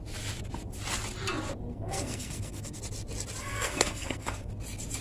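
A small brush scrubbing thinner-softened paint off a Yamaha RX-King engine cover, in a run of short, uneven rubbing strokes as the paint is stripped. There is a single sharp tap about four seconds in.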